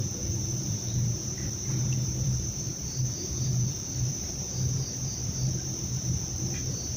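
Crickets chirping in a continuous high-pitched evening chorus, with a low hum underneath that swells and fades about twice a second.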